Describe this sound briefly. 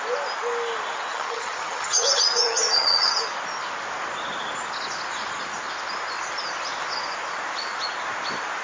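Garden birdsong: small birds give short, high chirping phrases several times.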